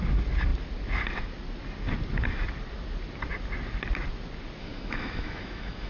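Scattered scrapes and knocks of a climber's gloves and boots on rock, the sharpest knock about four seconds in, over a low rumble of wind on the microphone.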